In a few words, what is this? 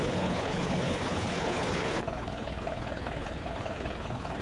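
floodwater, engine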